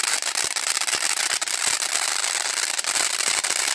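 Firework fountains spraying sparks: a steady hiss with a dense crackle of small pops.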